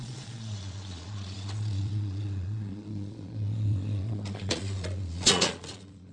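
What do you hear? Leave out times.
Aluminium bottom case of a MacBook Pro being lifted off the laptop and put aside: a few clicks.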